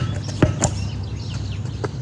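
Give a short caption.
A basketball bouncing on an asphalt driveway: about seven sharp, separate bounces.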